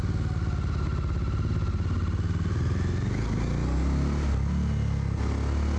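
Motorcycle engine running at low road speed, its pitch rising about three and a half seconds in as it picks up speed, then settling into a deeper, heavier running note.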